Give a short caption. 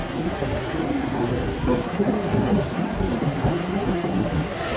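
Small ocean waves breaking and washing up the beach, a steady rush of surf.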